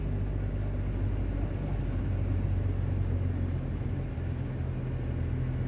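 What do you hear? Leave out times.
Vehicle engine running steadily, heard from inside the cabin while driving.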